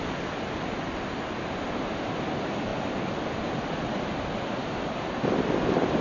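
Surf breaking on a sandy beach: a steady rushing noise of waves with no distinct tones. About five seconds in it gets louder, and a second later the sound changes abruptly as the shot changes.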